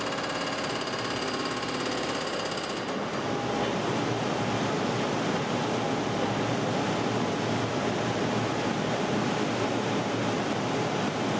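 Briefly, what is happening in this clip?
B800 demolition machine's hydraulic hammer pounding continuously against a furnace's refractory brick lining, breaking it out.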